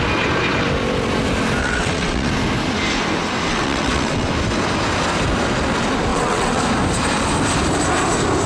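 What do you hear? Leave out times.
Boeing 737-400 freighter's CFM56 jet engines on landing, a loud rush with a high whine.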